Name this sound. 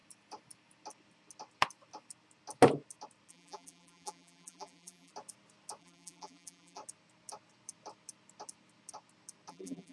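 pocket watch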